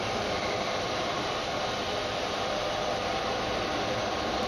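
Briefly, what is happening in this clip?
Steady machinery noise: an even, fan-like hiss with a faint low hum, holding the same level throughout.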